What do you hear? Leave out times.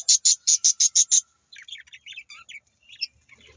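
Budgerigars chirping and chattering.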